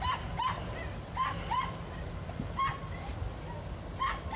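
A dog yipping: about eight short, high yaps, mostly in quick pairs, spread across a few seconds.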